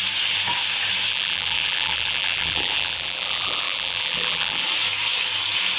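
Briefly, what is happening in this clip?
Sliced tomatoes and green chillies hitting hot oil in a pot and sizzling with a steady hiss that sets in suddenly and eases a little over time. A wooden spoon stirs them.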